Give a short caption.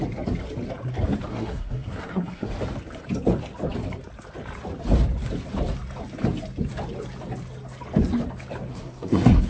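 Choppy water slapping against the hull of a small Quintrex aluminium boat as it drifts, with irregular knocks and thumps.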